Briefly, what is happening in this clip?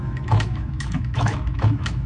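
Jack S5 industrial sewing machine stitching a leather patch onto a cap at its raised speed setting of 800 stitches a minute.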